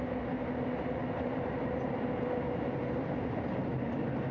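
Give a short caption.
Hokuso Railway 9000 series electric train running through a subway tunnel, heard from inside the car: a steady rumble of wheels and running gear with a humming motor tone under it.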